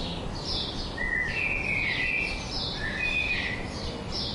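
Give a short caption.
Small songbirds chirping steadily.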